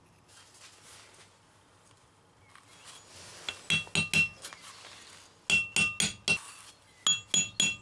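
Hammer striking a seal driver to seat a new inner grease seal in a Dodge Ram front wheel hub. After some faint handling noise, three quick runs of four or five ringing metal blows start about three and a half seconds in.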